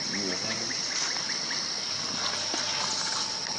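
Insects droning steadily at a high pitch, with two sharp clicks near the end.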